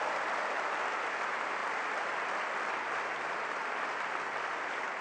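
Large seated audience applauding steadily, a dense wash of clapping that eases off slightly near the end.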